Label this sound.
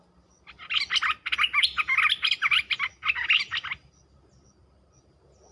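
bulbul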